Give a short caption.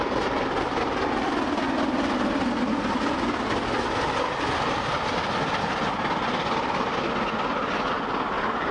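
British steam-hauled train passing at speed, loud and continuous.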